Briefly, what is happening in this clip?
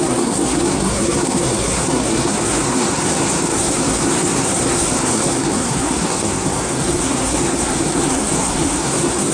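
Chunyu 4LZ-7 combine harvester running at close range while it unloads grain onto a pile.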